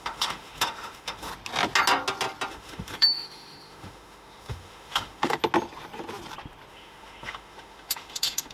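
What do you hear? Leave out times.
Racing harness hardware being handled: metal buckles and strap adjusters clicking and rattling as the webbing is pulled and fitted.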